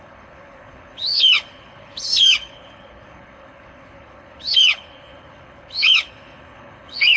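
A hawk calling five times, each call short and falling in pitch, one to two seconds apart.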